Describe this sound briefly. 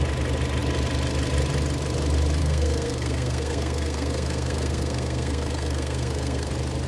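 2012 Kia Sportage's four-cylinder petrol engine idling steadily, heard close from the open engine bay; the seller states the engine works properly.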